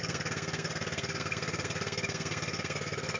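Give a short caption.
Engine of a motorized outrigger boat (bangka) running steadily under way, a constant drone.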